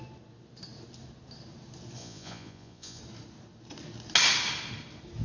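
Handling noise from a phone being picked up and moved: a few sharp clicks and knocks, then a louder rustle of cloth brushing the microphone about halfway through, and dull bumps near the end.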